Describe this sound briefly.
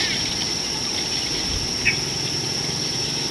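Bush soundscape: a steady high-pitched insect drone throughout.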